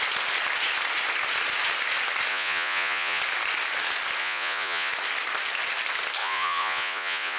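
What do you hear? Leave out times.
Audience applauding steadily after an award announcement.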